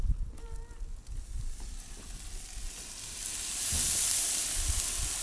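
Food sizzling as it fries in hot oil in a cast-iron kazan. The sizzle swells to a loud hiss about two and a half seconds in, with a few low thumps along the way.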